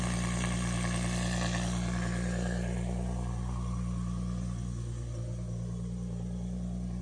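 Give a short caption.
Nissan VR30DDTT twin-turbo V6, swapped into an Infiniti G37, on a cold start. It fires up and runs at a raised cold-start idle.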